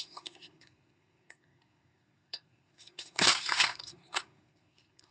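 Paper rustling and crinkling in short bursts as a card and envelope are handled, loudest about three seconds in, where there is also a soft thump.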